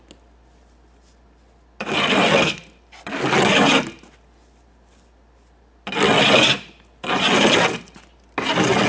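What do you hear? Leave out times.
Steel margin trowel scraping the face of partly set mortar off brick joints.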